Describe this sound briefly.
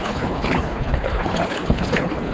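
Seawater splashing and slapping against a rowed inflatable dinghy.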